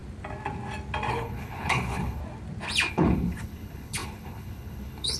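Metal clanks and knocks as steel parts of a Jerr-Dan rollback tow truck's bed and frame are worked by hand with a bar. Some ring briefly, and the loudest knock comes a little past halfway. A short high squeak follows near the end.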